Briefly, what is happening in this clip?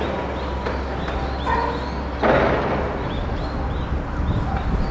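Chimpanzee whimpering.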